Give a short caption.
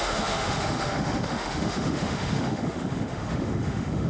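Diesel city bus engine passing close and pulling away, getting louder as it goes by.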